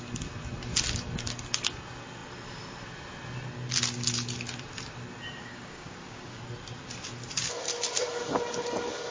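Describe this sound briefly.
A steady hum from an induction cooker under a steel pan of broth, with scattered clicks and stirring noises from wooden chopsticks in the pan.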